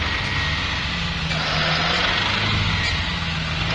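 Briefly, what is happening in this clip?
Off-road vehicle engine running and revving up and down, with several bursts of rushing noise over it.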